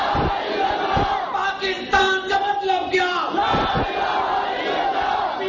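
A large crowd of men shouting a political slogan back in unison in answer to a leader's call. They give a few long, drawn-out calls.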